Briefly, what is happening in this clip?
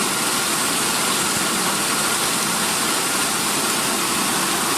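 Vibrating screen of a sand washing plant running, its vibration motors making a steady mechanical rattle and hum over a dense hiss.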